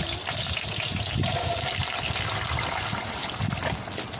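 Hot oil sizzling in a steel pot as beaten eggs are poured in from a plastic bowl, with a liquid gush and many sharp crackles.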